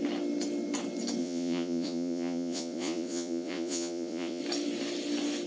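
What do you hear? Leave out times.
A person chewing a mouthful of food close to the microphone, with many small crunches and mouth clicks. A steady low hum runs underneath.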